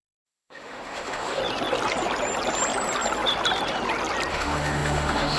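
After about a second of silence, a steady rushing, water-like noise fades in. A low steady hum joins it about four seconds in.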